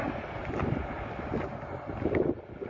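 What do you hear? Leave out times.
Kato HD512E crawler excavator's diesel engine running steadily as it works, heard from a distance, with wind gusting on the microphone.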